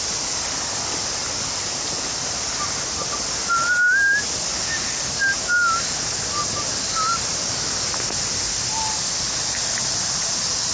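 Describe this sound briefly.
Outdoor ambience with a steady high hiss.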